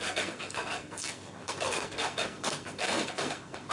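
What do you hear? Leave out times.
Fabric duct tape being pulled off the roll in several short rasping pulls and wrapped around the cap and neck of a plastic bottle, with handling of the plastic.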